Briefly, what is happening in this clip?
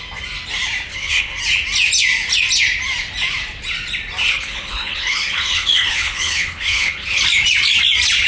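A flock of birds squawking and chirping in a busy, continuous chatter of rapid calls, swelling louder in several stretches.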